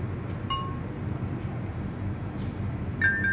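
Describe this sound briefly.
Chime tones struck a few at a time, clear bell-like notes ringing and fading away.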